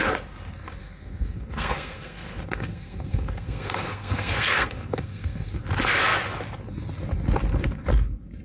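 Hands squeezing and crumbling damp lumps of pure cement in a plastic tub: gritty crunching and crackling as the clumps break, with crumbs dropping back onto the pile, in uneven handfuls. It is loudest in a couple of bigger crumbles in the middle and dips briefly near the end.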